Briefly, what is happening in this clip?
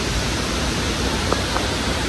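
Busy shopping-mall ambience: a steady rushing noise with a murmur of many voices.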